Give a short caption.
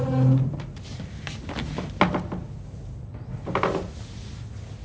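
Wooden coffin being handled and set upright.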